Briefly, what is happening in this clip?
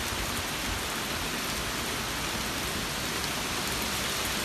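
Steady rain falling, an even hiss.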